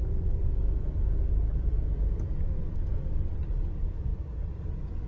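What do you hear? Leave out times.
Heavy lorry's diesel engine running, heard from inside the cab while driving, a low steady rumble. It grows louder in the later part.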